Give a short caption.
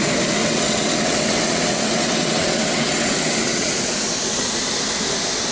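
Home-made kerosene-fuelled gas turbine with a centrifugal compressor running loud.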